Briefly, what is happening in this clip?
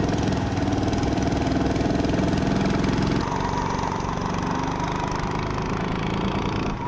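Mud Skipper 7.5 hp surface drive mud motor, a small single-cylinder engine, running steadily under way and pushing the jon boat, heard from inside the boat.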